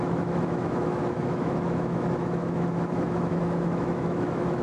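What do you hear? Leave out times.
Steady loud electrical hum and drone from an M7 electric multiple unit creeping slowly into an underground platform.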